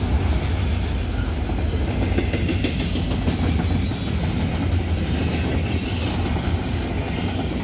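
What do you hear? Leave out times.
Mixed freight train passing, a steady loud noise of steel wheels running on the rails.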